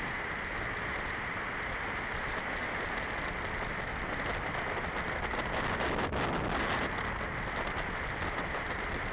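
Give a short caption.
Wind rushing over the camera microphone on a motorcycle at highway speed, with the bike's engine tone faint beneath it and slowly rising in pitch in the first part.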